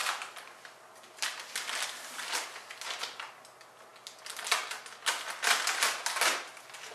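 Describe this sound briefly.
Clear plastic packaging bag crinkling and rustling in irregular bursts as a hand plane is worked out of its sealed wrapping.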